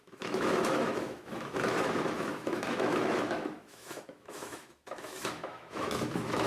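Packaging wrapper crinkling and rustling as it is handled and torn open, in irregular spells with short pauses.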